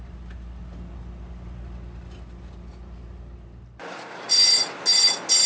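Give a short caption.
Fishing boat's engine humming low and steady.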